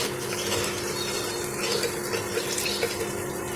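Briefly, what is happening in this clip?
Egg and chopped vegetables frying in ghee and mustard oil in a frying pan: steady sizzling with a spatula scraping and tapping against the pan, over a steady low hum.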